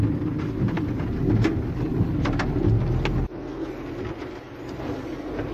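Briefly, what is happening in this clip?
Car-interior sound in a storm: road and engine rumble with irregular sharp taps of hail and rain striking the car's body and windscreen.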